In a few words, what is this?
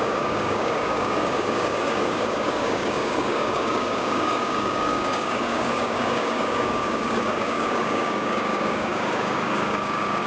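grain auger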